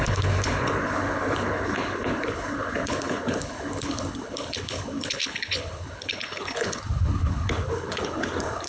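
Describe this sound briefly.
European goldfinches and a greenfinch cracking and pecking at sunflower seeds on a feeder tray close to the microphone: rapid, irregular small clicks and crackles.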